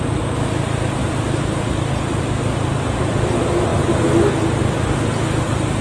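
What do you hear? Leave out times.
Steady noise of ocean surf breaking on a sandy beach, with a strong low rumble underneath.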